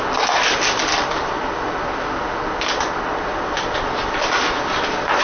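Clear plastic packaging crinkling and clicking as a motherboard accessory pouch is handled, in short crackly spells about a second in, near the middle and near the end.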